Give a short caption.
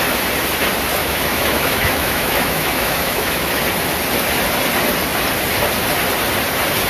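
Steady rain falling on a corrugated zinc roof: a dense, even hiss without separate drops standing out.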